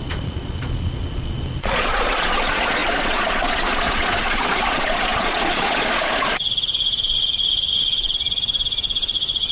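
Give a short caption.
A sequence of nature ambiences. First a faint, steady, high pulsing insect chorus.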